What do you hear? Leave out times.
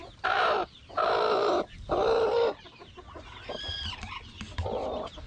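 Native chickens calling.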